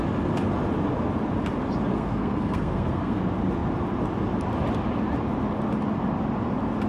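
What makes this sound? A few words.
road traffic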